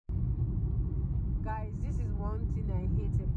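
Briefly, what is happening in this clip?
Car cabin noise at motorway speed.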